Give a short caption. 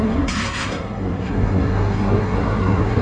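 Penang Hill funicular railway car running on its track.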